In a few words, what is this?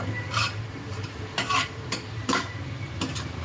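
ladle stirring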